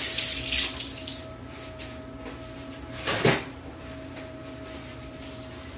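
Kitchen tap running as an avocado is rinsed under it, for about a second and a half, then a second short burst about three and a half seconds in.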